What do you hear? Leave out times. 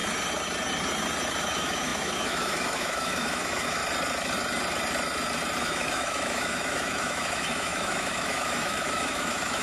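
Truck-mounted borewell drilling rig running, its air-driven down-the-hole hammer drilling while compressed air blows water and rock cuttings up out of the bore.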